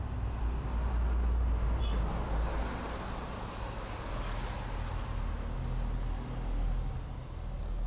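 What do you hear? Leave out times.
Riding noise from a motorcycle at speed on a highway: steady wind rumble on the microphone mixed with tyre and traffic noise.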